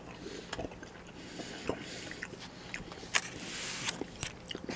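A person chewing a bite of beef patty, with scattered soft mouth clicks and smacks.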